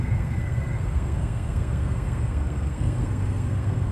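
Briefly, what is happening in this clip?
Steady low rumble of a vehicle moving along the road.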